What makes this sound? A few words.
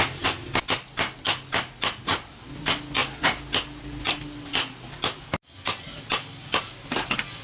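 forging hammer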